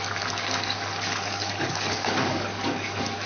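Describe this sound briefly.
Pan of chopped onion, peppers, carrots and tomato in water boiling hard on high heat: steady bubbling over a low hum.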